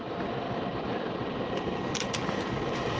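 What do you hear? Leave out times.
Two-stage gas furnace running with its burner compartment open: a steady rush from the draft inducer fan and burners.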